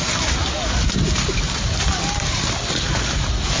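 Low wind rumble on a phone's microphone, with faint distant voices and a few light knocks from handling.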